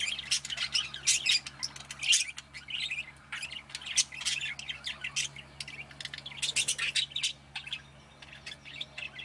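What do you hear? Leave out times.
A flock of budgerigars chattering, with many quick high chirps and squawks overlapping.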